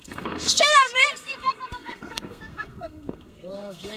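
Mostly people's voices: a short high-pitched exclamation about a second in and more brief speech near the end, with a few faint scattered clicks in between.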